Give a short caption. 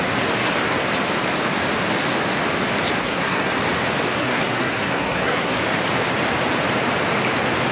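Steady, even rush of a fast-flowing mountain river, an unbroken noise that neither rises nor falls.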